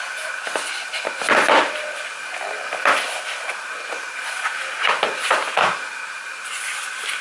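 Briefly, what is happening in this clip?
A Samsung Galaxy S23's cardboard retail box being opened by hand: short sharp knocks and scrapes in small clusters as the lid comes off and the phone is handled in its tray.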